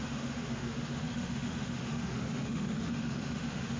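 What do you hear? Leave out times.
Isuzu Trooper's engine idling steadily.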